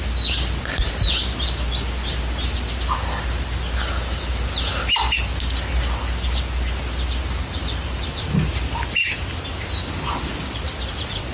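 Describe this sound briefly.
Many short, high bird chirps scattered throughout.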